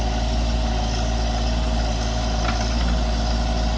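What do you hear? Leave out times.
Branson compact tractor's diesel engine running at a steady speed, driving the hydraulics as the rear backhoe digs.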